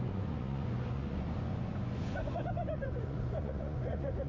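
Boat engine running at a steady pitch under the rush of water and wind on the open sea. Voices talk in the background from about halfway through.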